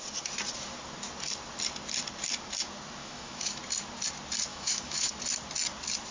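A hand-held pad or tool rubbing the bottom of an unfired clay cup in short scratchy strokes, about three a second, in two runs with a brief pause about halfway.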